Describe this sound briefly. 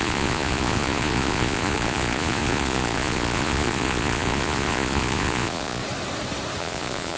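Small waterfall pouring onto a stone-paved pool, a steady rush and splash of water.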